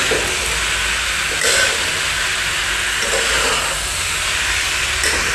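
Potato and chickpea filling sizzling softly in a kadhai as a steel spoon stirs it, with a light knock of the spoon about two seconds in and again near the end.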